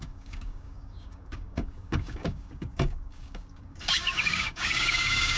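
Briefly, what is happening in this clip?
Power drill running in several short bursts.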